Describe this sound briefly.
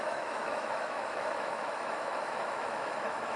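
Handheld propane torch burning steadily: a constant, even hiss of the flame with no breaks.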